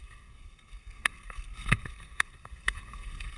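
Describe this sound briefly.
Mountain bike riding fast down a dry dirt and gravel trail, picked up by a camera on the rider: a steady low rumble of tyres and wind, broken by irregular sharp knocks and rattles as the bike jolts over stones and bumps.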